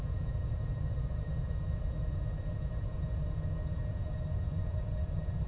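Steady, deep rumbling drone like a metro train running, with faint constant high-pitched whines above it.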